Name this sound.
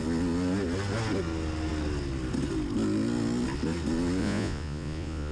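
dirt bike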